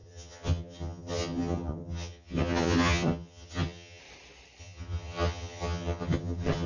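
Footsteps and shuffling on a concrete floor, with scattered light knocks and rustling, then one sharp knock near the end.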